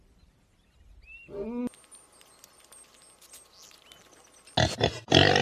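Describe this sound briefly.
Lion roaring in bouts.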